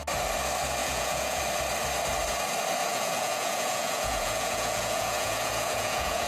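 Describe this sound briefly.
Torion Pro MD-1900 hand-held hair dryer blowing steadily onto a plastic drill housing.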